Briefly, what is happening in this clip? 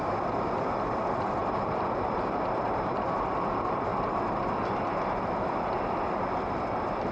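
Steady engine and tyre noise of a car driving on a snowy road, heard inside the car's cabin.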